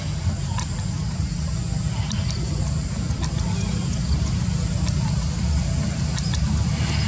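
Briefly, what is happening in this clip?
Outdoor forest ambience: a steady low rumble with a faint hiss, and scattered short, high chirps and ticks now and then.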